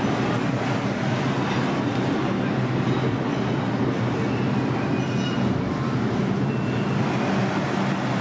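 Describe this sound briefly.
R142 subway train pulling into an underground station and slowing to a stop: a steady loud rumble of the cars rolling past.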